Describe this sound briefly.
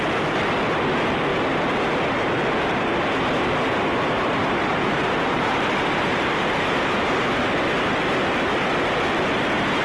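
Machinery of a steel section rolling mill running as hot bar passes through: a loud, steady industrial din with no single event standing out.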